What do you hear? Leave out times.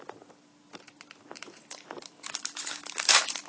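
Foil trading-card booster pack crinkling as it is handled and torn open by hand.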